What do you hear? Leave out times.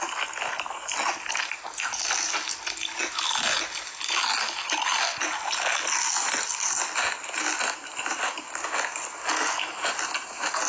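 Close-miked eating sounds: a dense run of crunching on crispy fried shrimp and chewing of spicy noodles.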